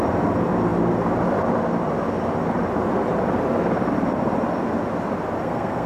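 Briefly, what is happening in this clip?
Sikorsky S-64 Skycrane heavy-lift helicopter flying with a slung load: a steady, continuous rotor and twin-turbine drone, with a faint high whine above it.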